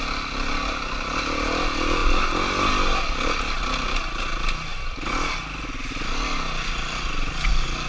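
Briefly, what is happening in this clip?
Dirt bike engine running under load along a trail, its revs rising and falling with the throttle.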